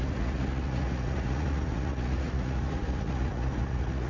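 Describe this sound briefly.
Toyota AE86's engine and exhaust heard from inside the cabin while driving: a loud, steady low drone, with wind noise, that shifts in pitch at a few abrupt cuts.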